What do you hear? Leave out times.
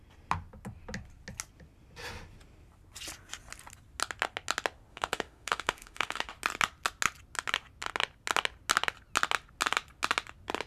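Fingernails tapping rapidly on an eyeshadow palette held close to the microphone.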